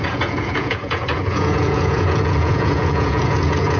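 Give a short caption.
Electric motor driving the geared rollers of a homemade wire stripper, converted from a metal roller-shear-brake machine, as a copper wire is fed through and grooved.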